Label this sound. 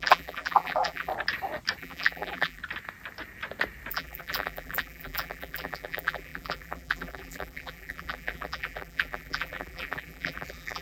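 kitten suckling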